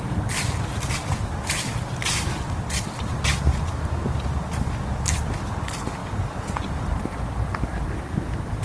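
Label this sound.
footsteps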